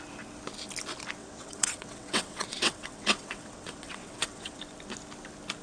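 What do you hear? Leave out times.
Close-up chewing of pickle-flavoured ramen noodles with shredded carrot.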